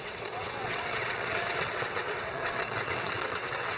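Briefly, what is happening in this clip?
Strings of firecrackers going off in a dense, steady crackle, heard over crowd chatter.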